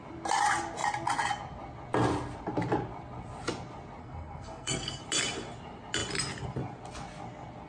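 A metal spoon clinking and scraping against a metal pot and a ceramic plate as chocolate sauce is spooned and spread, giving a dozen or so sharp, irregular clinks. The loudest come about half a second in and again about two seconds in.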